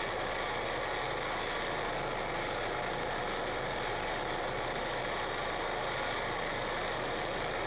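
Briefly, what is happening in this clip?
Medical helicopter's turbine engines and rotor running steadily while it sits on the ground, readied for takeoff.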